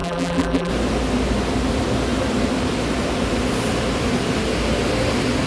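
Steady mechanical hum and rushing noise of a Breda light-rail car standing with its doors open at an underground platform.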